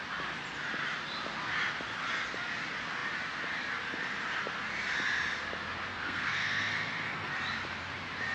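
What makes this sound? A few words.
bird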